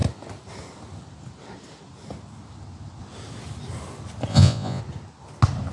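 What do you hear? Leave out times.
A soccer ball being kicked and bouncing: a handful of sharp, widely spaced thuds.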